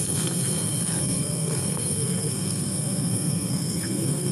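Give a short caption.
Steady insect chorus: a continuous high shrill buzz with several thinner steady tones beneath it, over a low hum.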